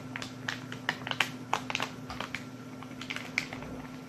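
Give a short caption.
Plastic anti-static bag being handled, giving irregular quick crinkles and clicks.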